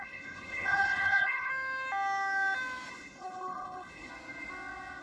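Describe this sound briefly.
Two-tone siren of a fire-brigade dive-team van, alternating between a high and a low note as it drives past.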